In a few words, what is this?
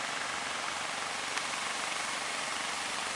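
surf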